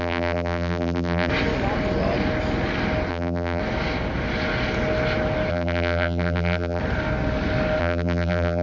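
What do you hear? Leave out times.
A helicopter overhead: a steady, unbroken drone with a humming tone in it, under faint voices.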